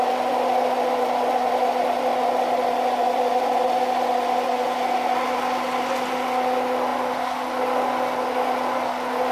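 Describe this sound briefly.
Electric immersion (stick) blender running at a steady speed in a tall cup, blending oil into mayonnaise with a constant motor hum while it is slowly raised from the bottom of the mixture.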